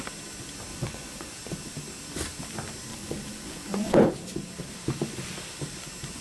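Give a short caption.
Rabbits scuffling and scrabbling about on a blanket-lined cage floor.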